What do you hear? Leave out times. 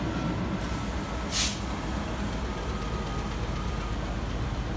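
Class M4 diesel-electric locomotive, built by Montreal Locomotive Works, running with its pulsing "helicopter" engine beat.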